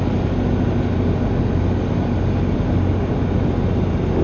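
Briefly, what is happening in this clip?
Steady low mechanical hum of an idling engine.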